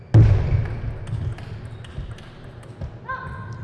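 A table tennis rally: a loud thump shortly after the start, then a run of short sharp clicks from the ball off bats and table. Near the end a held, high tone sounds for under a second.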